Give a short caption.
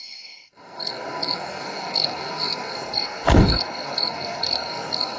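Taxi door: two sharp clicks.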